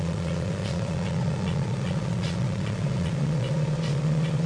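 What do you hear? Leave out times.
Car engine idling under a heavy alternator load from a battery load tester drawing about 500 amps.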